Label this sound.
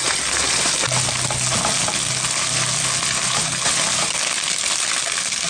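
frying food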